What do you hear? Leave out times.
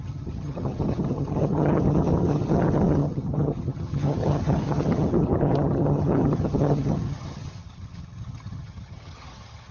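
Wind buffeting the microphone of a camera carried by a skier going downhill.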